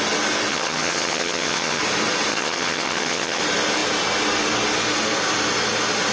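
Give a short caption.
Handheld hair dryer running steadily, blowing air through hair lifted on a round brush during a blow-dry.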